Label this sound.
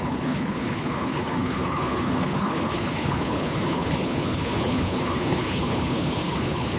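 freight train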